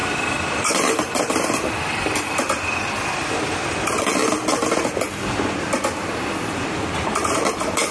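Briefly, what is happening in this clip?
Stadler FLIRT electric multiple unit of the S-Bahn Hannover rolling past, its wheels clattering and clicking irregularly over rail joints and points under a steady running rumble. A thin high squeal rises at times.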